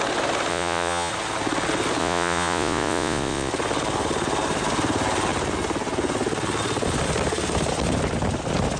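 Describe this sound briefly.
A large military helicopter hovers in to land, with its rotor and turbine engines running loudly and steadily.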